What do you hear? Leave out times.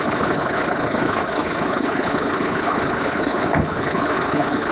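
Pickup truck's engine idling steadily.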